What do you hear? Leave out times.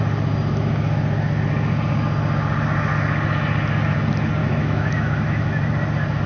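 Tugboat diesel engines drone steadily across the water as they tow a loaded gravel barge.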